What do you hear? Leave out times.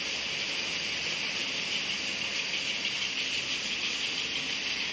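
Gaoke GK-A800-BL automatic carton making machine running at a steady speed, its belts and rollers carrying carton blanks with a constant mechanical whir and hiss.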